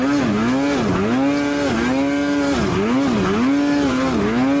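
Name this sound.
snowmobile engine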